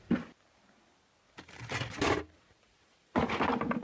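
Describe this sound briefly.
Clatter and knocks of household objects being picked up, moved and set down during tidying: about five separate bursts.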